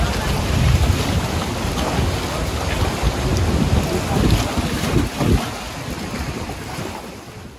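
Wind buffeting the microphone in gusts over the wash of sea waves against rocks, fading out near the end.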